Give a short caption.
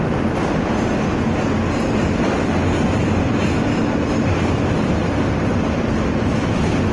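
Subway train in motion heard from inside the car: steady noise of wheels on track and running gear, holding at an even level.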